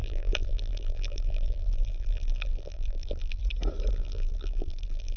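Water gurgling and trickling, with scattered small clicks over a steady low rumble.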